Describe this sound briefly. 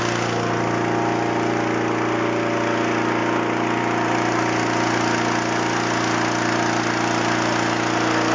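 Honda petrol engine driving a hot-air balloon inflator fan, running steadily at a constant speed with the rush of air blown into the envelope.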